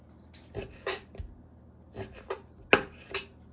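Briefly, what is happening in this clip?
Chef's knife cutting raw pork tenderloin into cubes, the blade tapping down on the cutting board in a run of about nine sharp, irregularly spaced taps.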